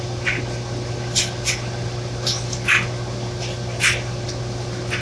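Someone chewing soft bread: scattered faint smacks and clicks over a steady low hum, the loudest about two and a half seconds in.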